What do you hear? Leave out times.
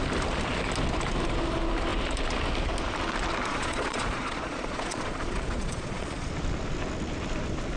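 Mountain bike tyres rolling fast over a sandy gravel track, crunching and crackling with many small rattles and clicks from the bike, under steady wind rumble on the microphone.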